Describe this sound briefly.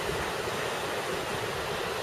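Steady noise of surf breaking on a sandy beach, mixed with wind buffeting the microphone.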